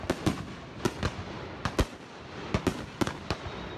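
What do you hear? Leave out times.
Fireworks display: a rapid, continuous barrage of bangs and crackles from aerial shells bursting overhead, starting abruptly and going on without a break.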